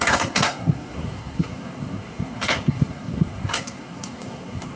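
Keystrokes on an IBM Model M buckling-spring keyboard: a quick run of several clicky keys near the start, then single keystrokes about a second apart.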